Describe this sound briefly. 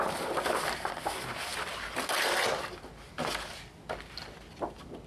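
Sheets of scrapbook paper rustling and flapping as they are leafed through and lifted by hand, in a series of short, irregular bursts.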